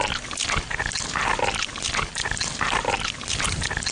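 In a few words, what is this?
crunching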